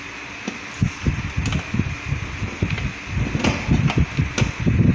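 Handling noise of banana-plug patch cords and an oscilloscope probe being plugged into a trainer panel's sockets: soft knocks and rustling that get busier from about a second in, with a few sharp clicks.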